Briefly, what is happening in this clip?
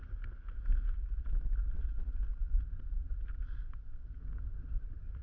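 Wind buffeting the microphone of a camera riding on a moving mountain bike, with the low rumble of tyres over gravel and grass.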